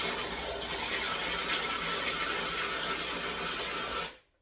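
Small electric food chopper running in one steady burst of about four and a half seconds, pureeing blueberries in its glass jar, then cutting off sharply.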